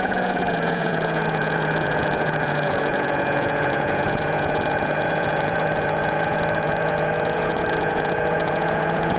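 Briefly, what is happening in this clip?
Yamaha MT-09's three-cylinder engine through a custom full-system exhaust, heard on the move.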